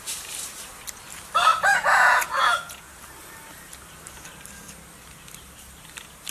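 A rooster crowing once: a single cock-a-doodle-doo of about a second and a half, starting about one and a half seconds in.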